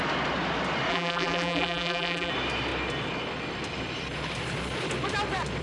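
Fire roaring: a loud, steady rush of flames filling a room after a sudden burst into flame.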